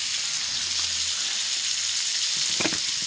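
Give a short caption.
Sardines sizzling steadily as they shallow-fry in a little oil in a cast-iron pan.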